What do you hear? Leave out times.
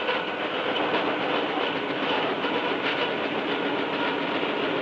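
Tobu 5050 series electric train running at a steady speed, heard on board. The gears of its nose-suspended traction motors give a steady whine over the clatter of the wheels on the rails, and the rhythmic knocking of a flat spot, worn into a wheel by a skid, is mixed in. The tape recorder's built-in microphone distorts the sound.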